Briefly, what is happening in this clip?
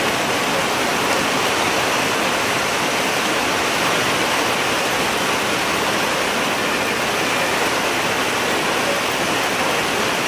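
Steady rain falling on garden conifers, hedges and lawn: an even hiss that holds at one level throughout.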